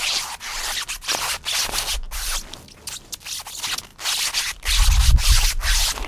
schuh gequitsche
Schoes squeak on a wet surface.
shoes, squeak, wet